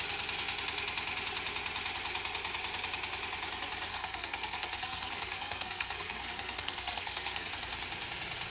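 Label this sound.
diesel engine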